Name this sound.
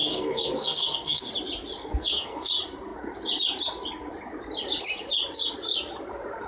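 sparrow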